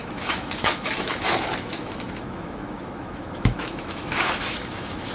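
Trading cards being handled: papery flicking and riffling as a stack of cards is thumbed through, in several short swishes, with a single knock about three and a half seconds in.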